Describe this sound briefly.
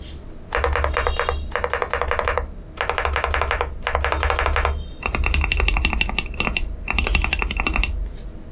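Leobog Hi75 mechanical keyboard with KTT Kang White linear switches, tape-modded and with lubed stabilizers, being typed on quickly.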